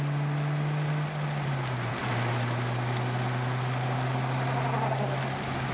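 Honda car engine droning steadily inside the cabin at road speed, with road and wind noise underneath; its pitch drops a little about one and a half seconds in as the engine speed falls.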